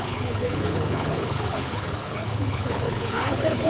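Motor scooter engine running steadily at low speed, with people's voices around it.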